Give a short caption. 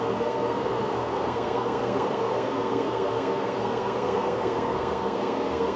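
Ventilation fan running steadily.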